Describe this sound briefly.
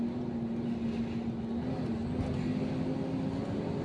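Truck engine droning steadily from inside the cab while driving.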